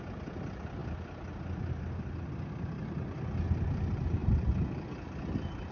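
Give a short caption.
MAN 18-250 truck's diesel engine running steadily while its truck-mounted knuckle-boom crane is worked.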